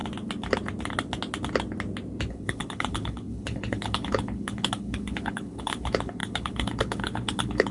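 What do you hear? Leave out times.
Continuous typing on a Sangeo60 60% custom mechanical keyboard with lubed switches and lubed Cherry stabilizers, fitted with GMK Crimson Cadet keycaps: a fast, even run of keystrokes broken by a few brief pauses.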